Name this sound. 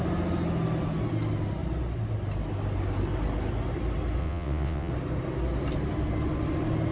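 truck engine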